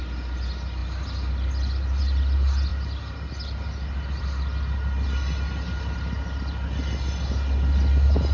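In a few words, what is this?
diesel locomotive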